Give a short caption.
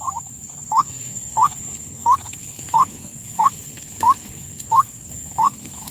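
White-breasted waterhen calling.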